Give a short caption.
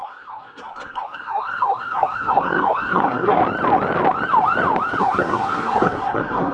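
Police siren on the fast yelp setting.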